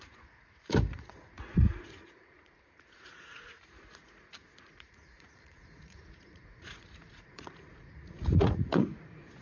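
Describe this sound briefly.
Handling noise.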